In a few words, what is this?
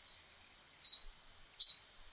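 bird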